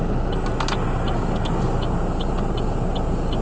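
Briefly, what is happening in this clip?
Car cabin noise of a vehicle idling at a stop, with a steady, evenly spaced light ticking like a turn-signal indicator.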